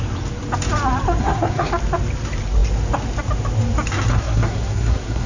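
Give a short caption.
Young Bangkok-cross chickens clucking.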